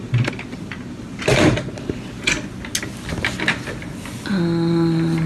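Handling of a picture book, with a single sharp knock about one and a half seconds in and a few faint clicks. Near the end comes a woman's steady held 'mmm' of hesitation, lasting about a second.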